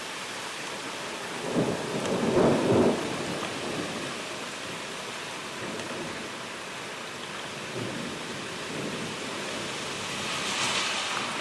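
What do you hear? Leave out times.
Heavy rain falling steadily in gusty wind, swelling louder several times.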